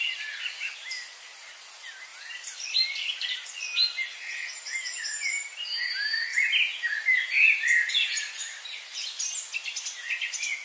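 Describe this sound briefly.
Many small birds chirping and calling at once, short overlapping chirps and quick whistled notes.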